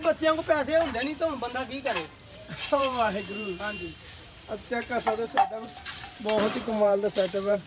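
Metal spatula stirring and scraping fried noodles on a hot flat iron griddle (tawa), with sizzling and pitched scrapes of metal on metal that glide up and down.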